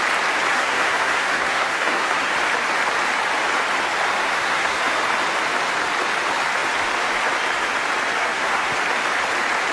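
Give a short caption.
A large theatre audience applauding, a steady, sustained ovation with no break.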